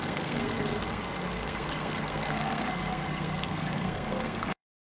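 Pumpkin and cowpea curry simmering in the pan with the flame just turned off: a steady hiss with faint crackles and a single click about half a second in, cutting off suddenly near the end.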